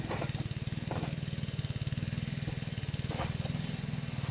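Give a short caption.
A wet moose hide being handled and spread over a metal bed-spring drying frame, giving scattered knocks and rustles.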